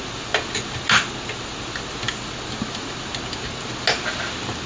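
A few sharp plastic clicks and taps, the loudest about a second in, as the circuit board of a Bernina 1000 sewing machine foot controller is pushed into the locating grooves of its plastic housing.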